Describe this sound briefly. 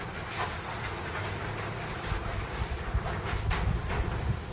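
Insects droning steadily at a high pitch, with a few soft clicks and knocks scattered over it.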